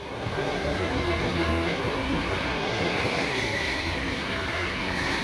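Go-kart running on track: a steady, dense engine and rushing noise that fades in over the first half second.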